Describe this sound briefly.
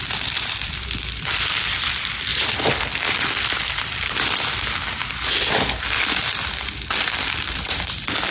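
Grainy lime-green slime being squeezed, kneaded and stretched by hand, giving dense, irregular crackling and crunching with louder crunches scattered throughout.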